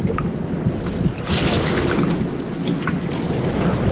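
Wind rumbling on the microphone, with a few light clicks. A steady hiss sets in about one and a half seconds in.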